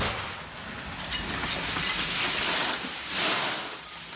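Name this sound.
falling grain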